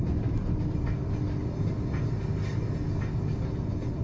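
Truck cab interior at highway speed: a loud, steady low rumble of engine and road noise, with frequent small rattles and clicks from the cab.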